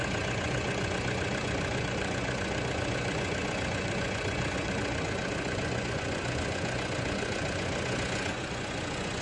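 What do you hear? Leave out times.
Toyota Innova's turbo-diesel engine idling steadily after start-up to let the oil reach the head.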